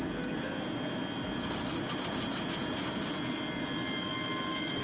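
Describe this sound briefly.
ScotRail Class 385 electric multiple unit moving slowly past the platform.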